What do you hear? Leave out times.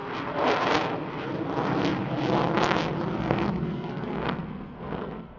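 F-22 Raptor's twin Pratt & Whitney F119 turbofan jet engines heard from below as the fighter maneuvers overhead.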